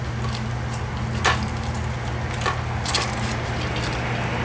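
Kitten's claws scratching and catching on the slats of a bamboo blind: a few sharp clicks and rattles, the loudest a quick cluster about three seconds in, over a steady low hum.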